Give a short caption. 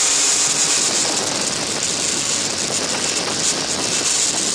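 Tarot 680 Pro hexacopter's six MultiStar 570 kV brushless motors and 13-inch carbon-fibre propellers running steadily in a hover, a wide buzzing drone with a strong hiss on top.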